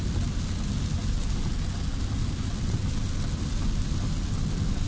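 Car driving through heavy rain, heard from inside the cabin: a steady low rumble of engine and road noise with the hiss of rain and wet tyres.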